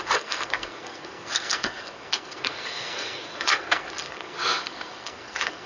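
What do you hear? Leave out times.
Irregular scuffs, scrapes and light taps of shoes and hands against bare rock while climbing down a boulder.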